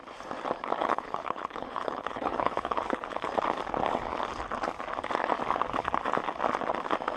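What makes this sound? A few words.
bicycle tyres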